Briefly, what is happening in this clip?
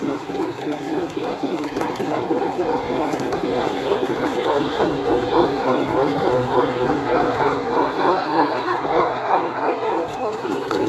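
O scale model steam train running on three-rail track.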